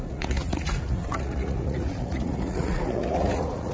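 A BMX bike rolling over concrete, a steady low rumble with a few light clicks and a swell near the end as it rides up onto a box.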